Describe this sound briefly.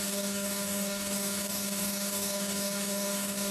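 Steady electrical hum from the webcam's audio: several fixed tones, the lowest and strongest the loudest, over a constant hiss.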